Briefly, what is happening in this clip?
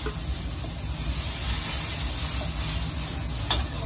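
Pad Thai rice noodles sizzling in a wok over a gas wok burner.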